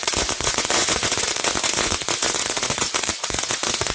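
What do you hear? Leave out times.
Top Gun 'Popcorn Snowballs' firework fountain spraying sparks with a dense, continuous crackle and hiss.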